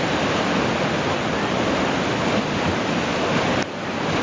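Whitewater river rapids rushing steadily and loudly, with an abrupt brief dip in level about three and a half seconds in.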